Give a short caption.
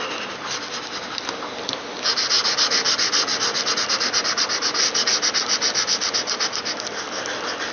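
Felt-tip marker scratching on paper in quick back-and-forth strokes as an area is coloured in. It comes in louder and quieter spells.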